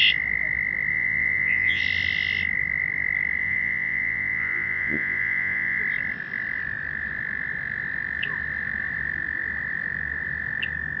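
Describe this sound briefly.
A chorus of frogs trilling.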